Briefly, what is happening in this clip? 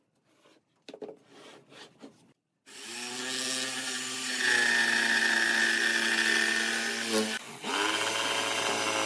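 Electric jigsaw cutting a curve through a pine board.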